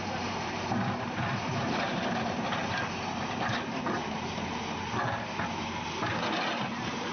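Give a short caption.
A backhoe loader's diesel engine running steadily over a continuous rush of water pouring over a tank's weir.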